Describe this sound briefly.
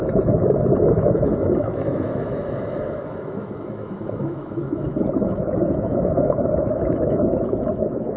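A scuba diver breathing through a regulator underwater.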